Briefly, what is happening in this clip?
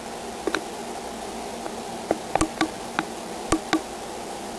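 A steady buzzing hum.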